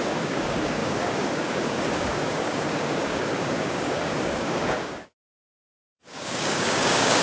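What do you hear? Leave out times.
Swollen Whetstone Brook floodwater rushing steadily as it overtops its banks.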